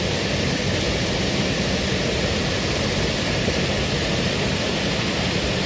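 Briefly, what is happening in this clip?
Water falling over a low stone dam: a steady, even rush that holds unchanged throughout.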